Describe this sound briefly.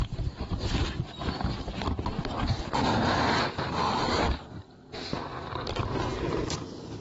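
Cardboard parcel and its packaging being opened and handled close to the microphone: a dense crackling rustle full of small clicks.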